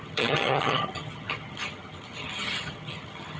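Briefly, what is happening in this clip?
A few scattered clicks and knocks.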